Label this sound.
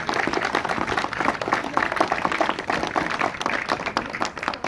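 applause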